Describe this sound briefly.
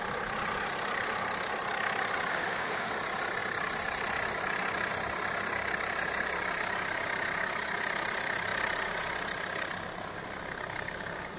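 Helicopter flying low overhead.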